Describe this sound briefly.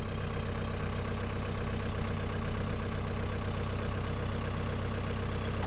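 The Ford diesel engine of a 1996 Ford 5550 backhoe runs steadily while the backhoe arm and extendable dipper stick are worked hydraulically.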